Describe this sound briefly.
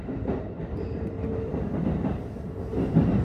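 Seibu Tamagawa Line electric commuter train running on the track, heard from on board: a steady rumble of wheels on rail with repeated clicks as they cross rail joints, over a low motor hum.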